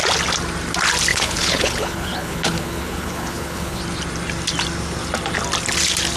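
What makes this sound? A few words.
mud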